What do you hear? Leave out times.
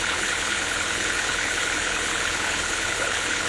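Band sawmill's engine running at a steady idle with a constant high whine.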